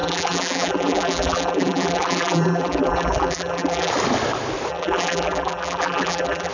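Shallow stream running over a rocky riffle, with water splashing and swishing around an angler's wader-clad legs as he wades through it.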